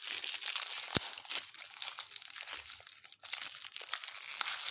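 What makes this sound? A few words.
wrapping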